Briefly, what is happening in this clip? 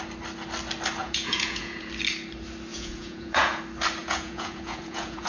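A pizza cutter slicing through a crispy pizza crust on a wooden cutting board: a run of irregular crunches and scraping clicks.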